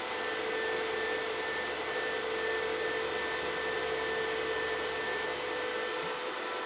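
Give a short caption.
Bitmain Antminer S19J Pro ASIC bitcoin miner's high-speed cooling fans running flat out: a steady rushing noise with a high-pitched fan whine held on one tone.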